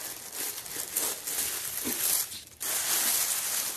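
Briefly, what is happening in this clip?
Tissue paper tearing at its sticker seal and rustling and crinkling as it is pulled open by hand, fairly soft.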